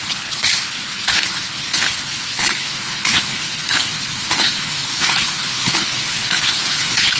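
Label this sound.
tool strikes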